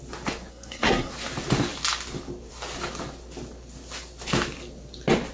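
Hand pruners snipping through the woody stems of a cut-back coleus: several sharp clicks a second or more apart, the loudest near the end.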